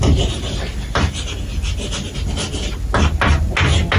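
Writing by hand: a series of short scratchy strokes, sparse at first and coming quicker and louder about three seconds in.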